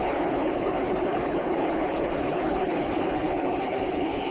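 Cabin noise of a Singapore MRT Circle Line train running through a tunnel between stations: a loud, steady rumble and rush of wheels and tunnel air, easing off slightly near the end.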